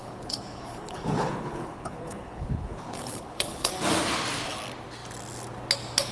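Ratchet and long extension clinking against metal as spark plugs are worked out of a BMW N62 V8's aluminium cylinder head: a few sharp metallic clinks, with two short rasping stretches about a second and a half and about three and a half seconds in.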